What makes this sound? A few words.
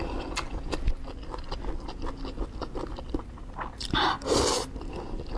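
noodle slurping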